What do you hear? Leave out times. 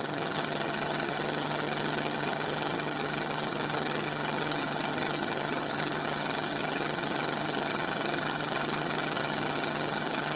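Small stationary engine of a belt-driven concrete mixer running steadily at a constant speed.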